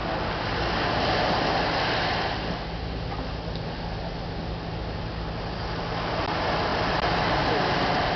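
Surf washing onto a sand beach, swelling twice about six seconds apart, over a steady low motor hum.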